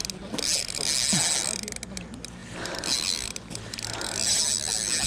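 Penn spinning reel cranked fast, its gears whirring and clicking as line is wound in, in two spells with a short break about one and a half seconds in.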